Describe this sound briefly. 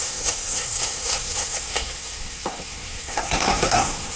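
Wooden spatula stirring and scraping cockle meat around a frying pan, over a steady frying sizzle.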